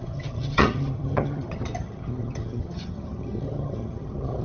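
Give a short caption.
Stainless steel pots, a steamer tier and a bowl clinking and clattering as vegetables are put into the steamer: about half a dozen sharp clinks spread out over a low steady hum.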